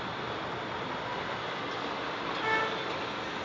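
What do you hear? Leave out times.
Steady city street traffic noise.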